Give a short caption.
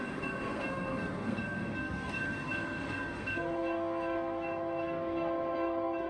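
A railroad crossing bell rings steadily as a Union Pacific freight train's diesel locomotive approaches, blowing its horn in the grade-crossing pattern: long, long, short, long. The last long blast dips in pitch as the lead locomotive reaches the crossing.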